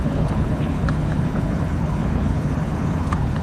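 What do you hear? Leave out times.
A duck calling over a steady low hum, with many faint clicks.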